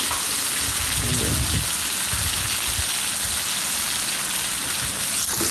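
Bacon and beef patties sizzling on a Blackstone flat-top griddle: a steady, fine crackling hiss, with wind buffeting the microphone in low gusts.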